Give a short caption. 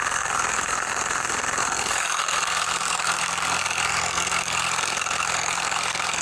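A handheld LEGO electric motor driving a two-cylinder LEGO vacuum engine through a gear, running steadily to work olive oil into the freshly lubricated cylinders.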